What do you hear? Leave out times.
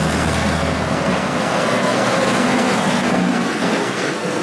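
Freight train rolling along with flatcars in tow, heard from on board: a steady rumble with the wheels clattering over the rail joints.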